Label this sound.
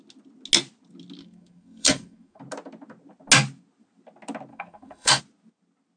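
magnetic balls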